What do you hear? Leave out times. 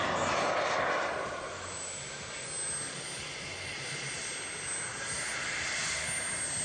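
Radio-control model jet turbine engines: a thin high-pitched turbine whine over a loud rushing jet roar.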